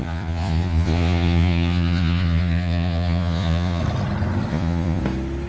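Cadillac Sedan de Ville's engine pulling away and accelerating, a steady low rumble that rises in pitch near the end.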